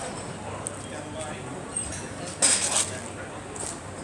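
City street ambience: faint chatter of distant voices over a low, steady traffic hum, with a brief loud hiss a little past halfway.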